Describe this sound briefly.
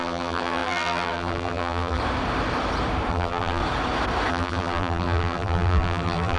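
British Rail Class 08 diesel shunter's engine running steadily as the locomotive draws a single coach away at low speed across the station throat.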